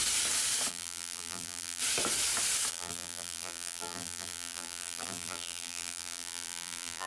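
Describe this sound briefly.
Chopped onion, tomato and green pepper sizzling in hot oil in a stainless steel frying pan: a steady frying hiss with irregular clicks and scrapes of a utensil stirring against the pan.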